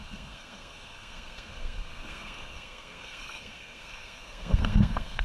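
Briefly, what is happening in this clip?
Steady rush of small waterfalls into a pool under an uneven low rumble of wind and handling noise on an action camera's microphone.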